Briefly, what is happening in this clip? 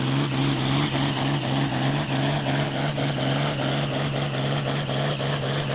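A John Deere pulling tractor's diesel engine under full load, dragging a weight-transfer sled.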